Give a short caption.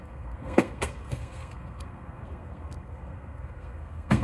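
A cat with stomatitis eating canned tuna.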